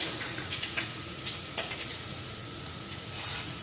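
Bacon frying in a skillet: a faint steady sizzle with scattered crackles and pops of spitting fat. A brief rustle about three and a half seconds in.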